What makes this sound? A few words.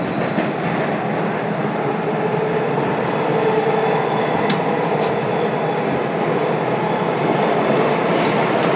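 subway train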